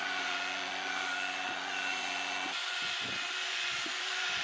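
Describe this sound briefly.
Electric drill with a paddle mixer running steadily, stirring thick sealant in a plastic bucket, its motor whine wavering slightly under the load.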